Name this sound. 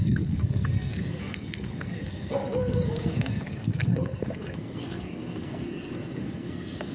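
fish splashing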